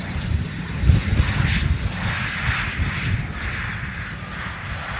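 Jet aircraft engines as a plane passes: a low rumble under a broad hiss that swells about two seconds in and then slowly eases.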